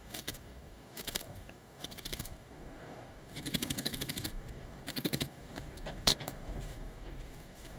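Barbed felting needle stabbed quickly into a wool-felt cat head, a crisp crunchy tick with each stab, coming in short runs of rapid strokes, the longest about three and a half seconds in. One sharper single click comes a little before the end.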